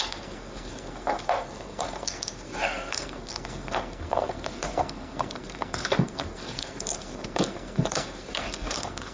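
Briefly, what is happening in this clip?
Fast, irregular typing on a laptop keyboard.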